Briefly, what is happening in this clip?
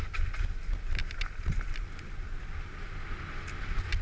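Wind buffeting a helmet-mounted camera's microphone as a mountain bike rides a dirt trail at speed, with the hiss of tyres on dirt. Several sharp clacks come from the bike jolting over bumps.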